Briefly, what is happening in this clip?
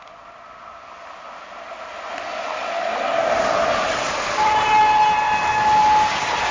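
Indian Railways WAP-7 electric locomotive and its long rake of passenger coaches passing at speed.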